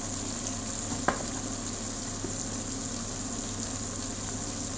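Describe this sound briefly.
Chopped onions, tomatoes and bell peppers sizzling in oil in a nonstick wok.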